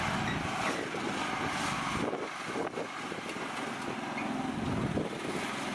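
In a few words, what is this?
tractor engine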